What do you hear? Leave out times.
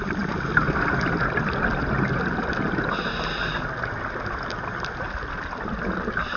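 Underwater ambience heard through a submerged camera: a steady dense crackling hiss of the reef water.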